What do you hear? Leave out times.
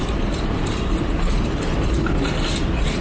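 Steady low rumble of a large, empty terminal hall, with light clicks and rattles throughout from someone walking with the camera.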